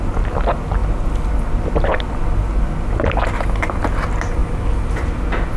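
Iced latte being sipped through a straw: a few short, separate slurping and mouth sounds over a steady low hum.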